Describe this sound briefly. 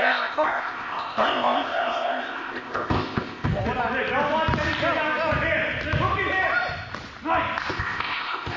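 A basketball bouncing on a gym floor amid many voices and shouts.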